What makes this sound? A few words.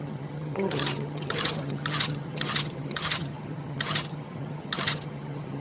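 climbing rope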